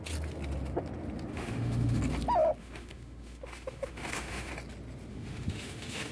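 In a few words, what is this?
chicken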